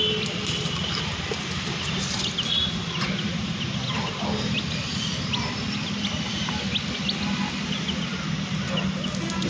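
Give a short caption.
Young chicks peeping in short, high chirps now and then while they peck at food, over a steady low hum.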